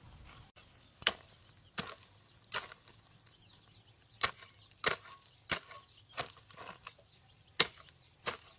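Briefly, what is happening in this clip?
Wooden-handled hoe chopping into dry garden soil in repeated strokes.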